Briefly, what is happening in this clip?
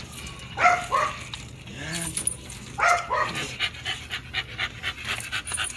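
American bully dogs panting.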